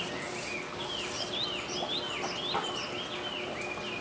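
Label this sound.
animal calls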